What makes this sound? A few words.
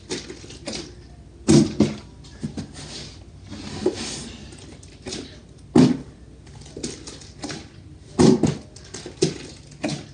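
plastic bottle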